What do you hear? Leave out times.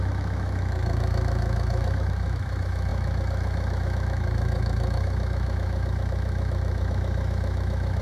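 Case 580N backhoe loader's 90 hp turbo diesel engine running steadily.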